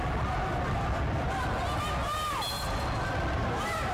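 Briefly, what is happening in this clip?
Indistinct chatter of many voices filling a large hall.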